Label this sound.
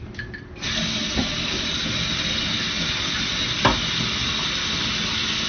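faucet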